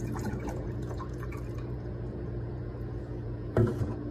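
Water poured into a glass measuring cup, trickling and dripping in short light ticks over the first second or so, with a steady low hum underneath. Near the end comes a single sharp knock, the loudest sound.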